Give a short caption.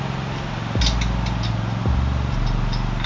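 Scattered metallic clicks and clinks of a wrench and socket working a lug nut off the front wheel, over a steady low hum.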